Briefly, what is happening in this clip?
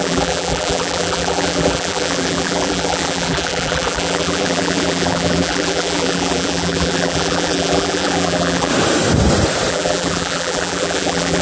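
Steady rushing noise, even and unbroken.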